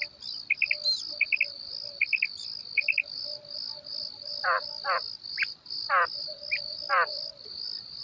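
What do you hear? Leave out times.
Female common quail calls: short sharp notes in runs of about six, with falling notes between the runs. They sound over a steady high insect trill.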